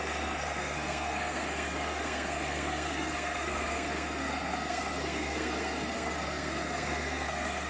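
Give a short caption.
Truck-mounted borewell drilling rig working: its engine and air compressor running loudly and steadily while it drills, flushing muddy water out of the bore.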